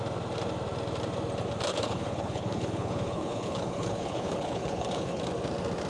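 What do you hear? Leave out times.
Small motorbike engine running at a steady cruise.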